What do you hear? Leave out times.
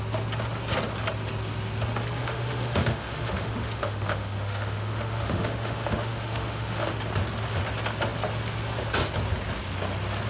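Heavy diesel earthmoving machinery running, dump trucks and a wheel loader, with a steady engine drone and frequent crunching and knocking of rock.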